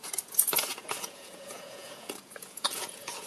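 Scissors cutting through cardstock in a series of short snips, the blades clicking with each cut.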